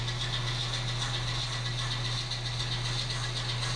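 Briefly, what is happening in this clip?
Diesel switcher engine sound from the factory DCC sound decoder of an N-scale Atlas ALCO S-2, played through the model's small speaker, running steadily with a rattly, hissy tone.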